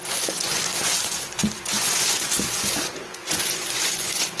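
Plastic courier pouch crinkling and rustling as it is handled, with many small crackles.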